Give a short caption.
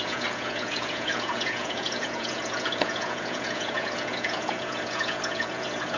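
Aquarium water trickling and dripping steadily with many small splashes, as from the tank's filter return, over a faint steady hum.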